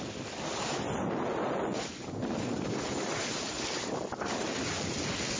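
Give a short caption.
Wind rushing over the microphone of a camera on a moving skier, mixed with the hiss of skis carving through soft snow.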